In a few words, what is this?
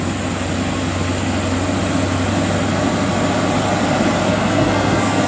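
truck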